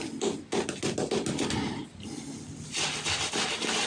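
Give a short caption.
A 28 mm Apshave Cashmere shaving brush is being worked over lather on the face, making a wet, bristly rubbing and swishing. It runs in long stretches broken by a few short pauses.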